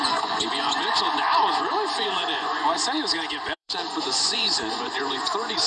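Basketball TV broadcast audio: a commentator talking over steady arena crowd noise. The sound cuts out completely for a split second just before four seconds in, at an edit.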